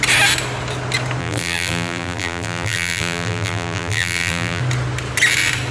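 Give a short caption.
Baby swing rocking.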